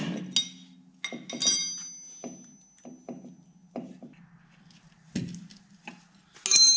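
Wrench and steel air fittings clinking and knocking as the fittings are worked off a removed truck spring brake chamber, with a run of small clicks in the middle. Two sharper metal clinks ring on briefly, about one and a half seconds in and, louder, about six and a half seconds in.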